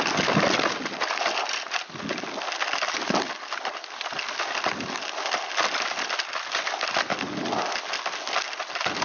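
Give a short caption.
Bicycle riding over a rough dirt track: tyre noise on the ground with constant small rattles and clicks from the bike and its bouncing camera boom.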